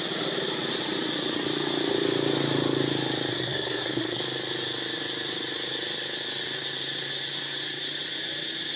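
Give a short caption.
A steady, high-pitched drone of forest insects.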